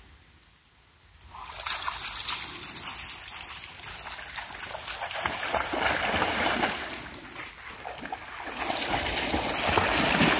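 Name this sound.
dog splashing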